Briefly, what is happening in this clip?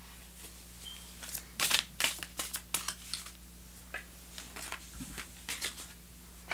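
Tarot cards being handled and gathered up off a velvet-covered table.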